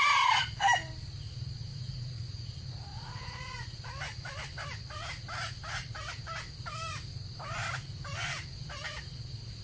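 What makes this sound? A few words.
junglefowl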